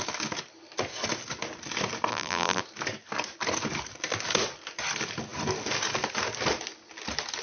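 Clear plastic stretch wrap around a cardboard shipping box crinkling and rustling, with many small clicks, as the box is handled and unwrapped.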